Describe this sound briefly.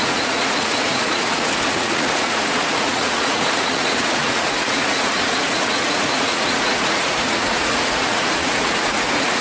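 Outdoor ambience.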